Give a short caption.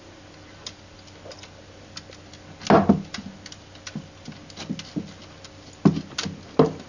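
Irregular sharp knocks and thumps in and against a glass aquarium, about half a dozen loud ones with smaller clicks between, over a faint steady hum.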